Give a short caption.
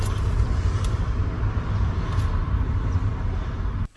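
Road noise inside a moving car: a steady low rumble.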